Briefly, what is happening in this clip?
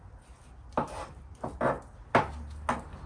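Knife chopping peeled mandarins on a wooden cutting board.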